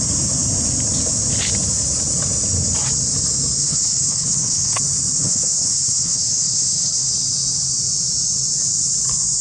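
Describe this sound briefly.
Insect chorus droning loudly and steadily at a high pitch, with a few faint scattered clicks.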